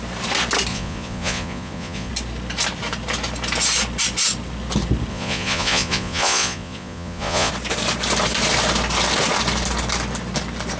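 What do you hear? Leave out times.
Scattered clinks, taps and knocks of ceiling fan blades and small metal hardware being handled while the blades are fitted to the fan.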